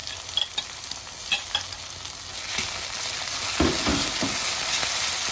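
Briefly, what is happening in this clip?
Onion, garlic and ginger sizzling in hot mustard oil in a wok, stirred with a metal spatula that clicks and scrapes against the pan.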